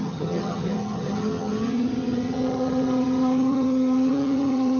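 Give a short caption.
Arctic Cat Alpha One snowmobile's two-stroke engine running hard through deep powder. Its pitch rises and falls again and again as the throttle is let off and opened.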